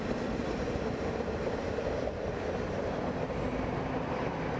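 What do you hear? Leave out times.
R46 subway train pulling out of the station: its traction motors give a whine that rises in pitch as it accelerates, over the rumble and clatter of the wheels on the rails.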